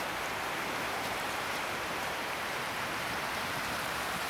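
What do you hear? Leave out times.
River water rushing steadily through rocky shallows and over a low weir.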